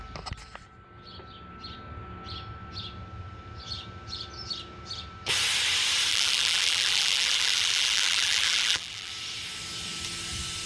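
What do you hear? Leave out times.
Plasma cutter torch firing against sheet steel.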